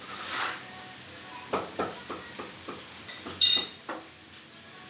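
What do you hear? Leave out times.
Hand hammering.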